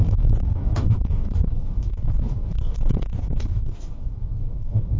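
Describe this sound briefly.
Car driven hard on a dirt track, heard from inside the cabin: a loud, deep engine and tyre drone with frequent sharp ticks and knocks from the body and underside.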